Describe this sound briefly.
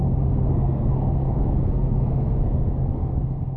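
Honda Civic Type R FK8's 2.0-litre turbocharged four-cylinder engine heard inside the cabin at about 170 km/h, with loud wind and tyre noise.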